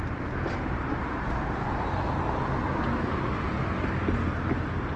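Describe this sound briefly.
Steady road traffic noise mixed with an uneven low rush of wind on a moving bicycle's microphone.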